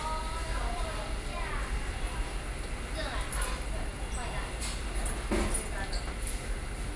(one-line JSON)
{"title": "Běixīn Rd, Xindian District - McDonald's meal counter", "date": "2012-11-07 09:06:00", "latitude": "24.97", "longitude": "121.54", "altitude": "27", "timezone": "Asia/Taipei"}